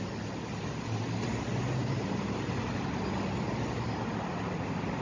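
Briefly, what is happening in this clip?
Road traffic.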